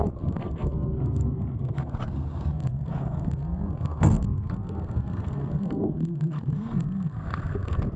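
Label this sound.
underwater noise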